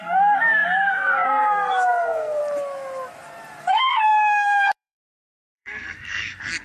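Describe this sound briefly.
Ducks quacking.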